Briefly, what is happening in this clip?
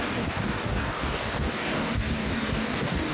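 Strong wind buffeting the phone's microphone in irregular gusts, over the steady wash of breaking surf.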